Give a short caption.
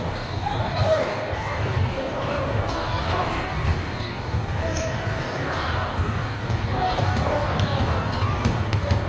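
A basketball being dribbled and bouncing on a hardwood gym floor, a run of sharp knocks, with indistinct shouting and chatter from players and spectators.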